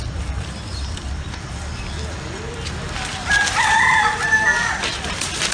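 A rooster crowing once, a long call a little past the middle, followed by two sharp clicks near the end.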